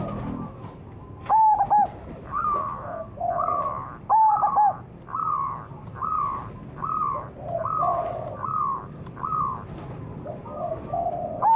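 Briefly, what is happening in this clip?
Zebra dove (perkutut) cooing: short staccato phrases of arched notes.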